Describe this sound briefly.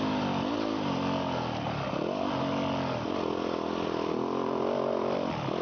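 Motocross bike engine ridden hard, its revs rising and falling with the throttle through the corners and straights.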